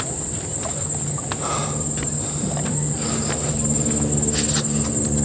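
Insects droning with a steady, high-pitched whine, with light footsteps on a paved path. A low steady hum sounds under it from about a second in.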